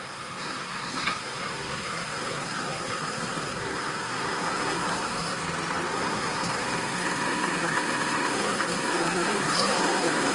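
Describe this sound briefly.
Diesel engines of heavy equipment running steadily: a Cat 953 crawler loader grading dirt, with a Massey Ferguson tractor also working nearby.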